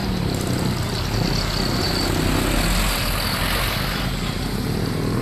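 Light cargo truck's engine running as it goes by on the road, over general traffic noise, loudest about two and a half seconds in.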